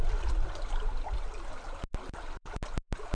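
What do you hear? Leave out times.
River water flowing, with a low rumble underneath.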